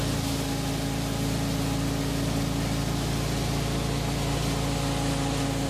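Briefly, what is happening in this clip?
Wheat thresher running steadily at working speed, belt-driven by a FIAT 640 tractor's diesel engine: a loud, even machine drone with a steady rushing noise over it.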